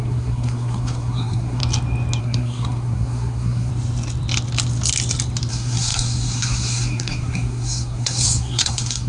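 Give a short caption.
Wild birds calling.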